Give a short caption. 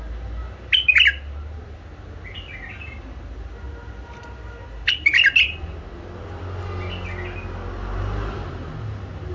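White-eared bulbul singing.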